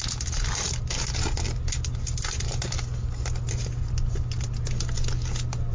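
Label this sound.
card pack wrapper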